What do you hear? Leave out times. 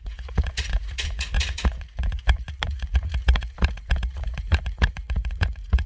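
Quick, irregular footsteps and gear clatter of a player moving over hard ground, over a steady low rumble.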